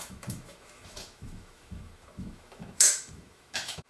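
Hands working a plastic cable tie around wires on a robot's rear handle: soft knocks and rustles, then a short, loud zip about two and a half seconds in as the tie is pulled tight.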